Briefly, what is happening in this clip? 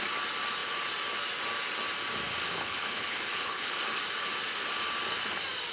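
Handheld milk frother whisking a milky mixture in a glass jug.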